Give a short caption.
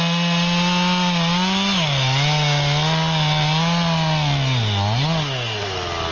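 Stihl chainsaw idling.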